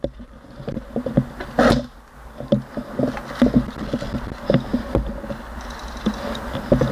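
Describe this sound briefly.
Close footsteps scuffing on a dirt path.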